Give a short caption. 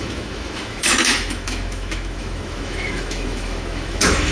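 Controls on a diesel pump test bench's panel being operated.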